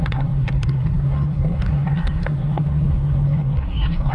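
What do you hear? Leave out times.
Nissan S15 Silvia drift car's engine running at a steady, unchanging note, heard from inside the cabin, with scattered light clicks and rattles.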